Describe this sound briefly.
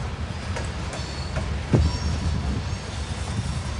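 Freight train of covered hopper cars rolling past at close range: a steady low rumble of steel wheels on rail, scattered clicks, and short high wheel squeals now and then.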